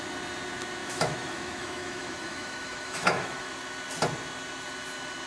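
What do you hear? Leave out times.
Powered-up CNC Swiss-type lathe and its bar feeder humming steadily.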